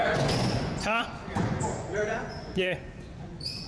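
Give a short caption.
A basketball being dribbled and bounced on a hardwood gym floor during play, with players and coaches calling out indistinctly throughout. Everything echoes in the large hall.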